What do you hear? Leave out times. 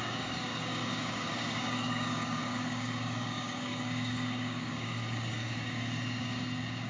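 John Deere 2058 combine harvester working as it cuts winter wheat.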